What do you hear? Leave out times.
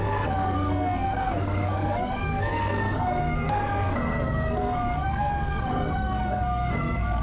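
Fire engine siren wailing over a steady low rumble of the truck. The siren's pitch rises and falls slowly.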